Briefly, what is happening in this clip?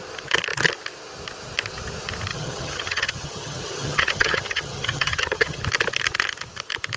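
Irregular rattling and clicking of a bicycle and its mounted camera jolting over a rough street, over a steady rush of movement noise.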